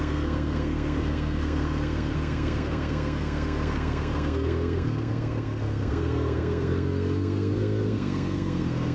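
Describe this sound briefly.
Suzuki LT-Z250 sport quad's single-cylinder four-stroke engine running hard while being ridden. The engine note climbs and falls back several times as the rider accelerates and eases off.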